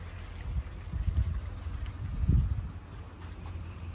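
Wind buffeting the microphone outdoors: an uneven low rumble with two stronger gusts, about a second in and again past the middle.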